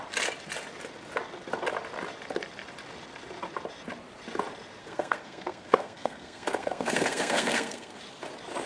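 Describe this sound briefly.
Crumpled aluminium foil crinkling and straw rustling in irregular short crackles as a young least weasel moves about underneath.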